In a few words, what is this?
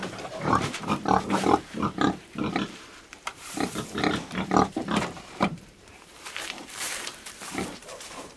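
pig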